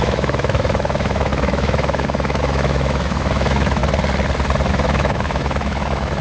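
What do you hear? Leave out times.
AS350 Écureuil-type single-engine helicopter's rotors and turbine running loud and steady as it descends, hovers low and sets down on its skids. The rotor beat sits under a dense rush of rotor noise, with a faint high turbine whine above it.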